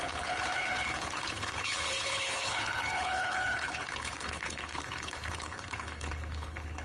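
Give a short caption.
Crowd applauding, with several long, steady horn blasts at different pitches sounding over the clapping.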